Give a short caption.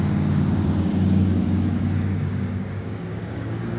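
Road traffic.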